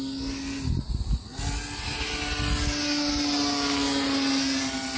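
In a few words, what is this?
RC plane motor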